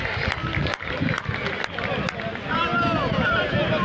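Distant shouts and calls of football players across an open pitch, growing busier in the second half. Several sharp clicks or taps come in the first two seconds, about half a second apart.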